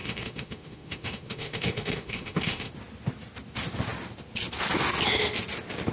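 Soft scattered clicks, taps and rustles of a kitten playing with a small plastic ball toy on carpet, mixed with handling noise; a louder scuffling rustle comes about four and a half seconds in.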